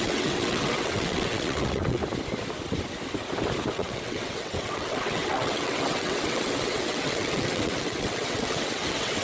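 Heavy rain and gusting wind in a storm: a steady rush of noise that swells a little about one and a half seconds in.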